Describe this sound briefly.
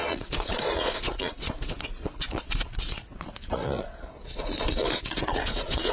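Close-miked eating of glass noodles in spicy broth.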